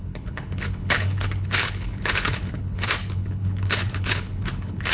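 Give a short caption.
GAN 13 MagLev 3x3 speedcube being turned at speed during a timed solve: bursts of sharp, rapid clicks as the layers snap round, broken by short pauses.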